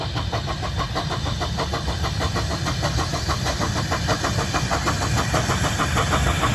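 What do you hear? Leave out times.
Saddle-tank steam locomotive working a goods train: fast, regular exhaust chuffs that grow steadily louder as it approaches.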